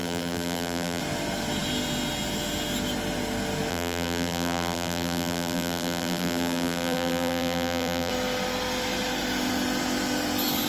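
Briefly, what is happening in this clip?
CNC router spindle running and cutting slots into a Corian solid-surface countertop, a loud, steady machine whine.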